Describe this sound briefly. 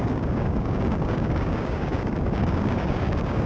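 Steady wind rush over the microphone of a sport motorcycle riding at speed, mixed with engine and road noise.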